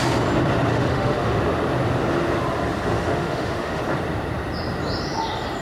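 Keikyu 600 series train running away down the line, its rolling rumble slowly fading. A hiss dies out in the first half second, and brief high squealing tones step up and down in pitch about five seconds in.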